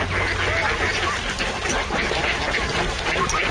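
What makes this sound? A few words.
duck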